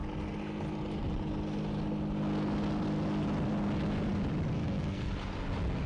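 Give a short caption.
Loud rushing noise of wind and water on open water.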